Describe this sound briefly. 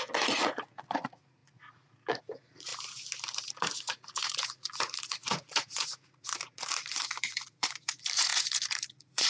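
Foil trading-card packs being torn open and their wrappers crinkled, in irregular bursts, as the cards are handled. A faint steady low hum lies underneath.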